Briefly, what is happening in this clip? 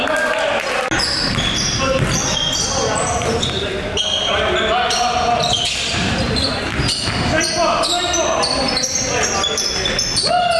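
Basketball game sounds in a large gym: a ball bouncing on the hardwood floor as it is dribbled, under indistinct voices, all with the echo of a big hall.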